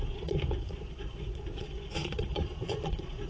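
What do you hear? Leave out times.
Hands working in the cockpit of a stationary single-seater racing car with its engine off: scattered clicks, knocks and rustling as the harness is undone and the driver climbs out, close to the car-mounted camera.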